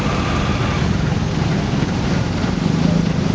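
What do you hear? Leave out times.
Bajaj auto-rickshaw engine running steadily, heard from inside the open cab, with its pitch rising and falling a few times as it creeps through traffic. Surrounding street traffic can be heard as well.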